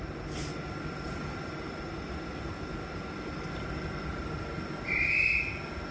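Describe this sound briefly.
Gatwick Express Class 387 electric multiple unit standing at the platform with a steady electrical hum.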